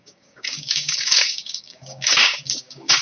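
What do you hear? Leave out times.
A trading-card pack's wrapper being torn open and crumpled: a single click.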